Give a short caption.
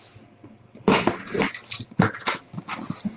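A cardboard shipping case being unpacked by hand: a box cutter slitting the tape, the cardboard flaps scraping and bending back, and shrink-wrapped boxes sliding out.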